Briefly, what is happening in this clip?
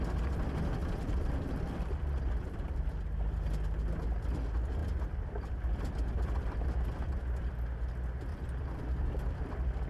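A vehicle driving on a dirt road: steady engine hum with tyre and road rumble.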